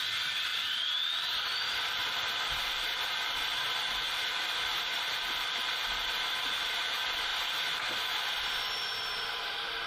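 Steam turbo-generator sound from the model locomotive's ESU LokSound 5 sound decoder, played through its loudspeaker. A whine rises in pitch as the generator spins up, then settles into a steady hissing whine. Two short clicks come late on, and the sound drops a little near the end.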